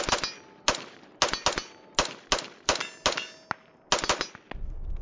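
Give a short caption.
A 10.5-inch 5.56 AR pistol firing, with hit steel targets ringing.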